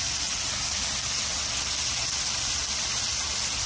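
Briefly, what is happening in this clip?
Beef steak chunks with onions and garlic sizzling steadily in a frying pan on a portable butane gas stove.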